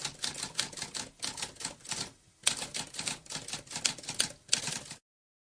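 Typewriter keys being struck in a quick, uneven run of several clicks a second, with a brief pause about halfway through. The typing cuts off abruptly a little after five seconds.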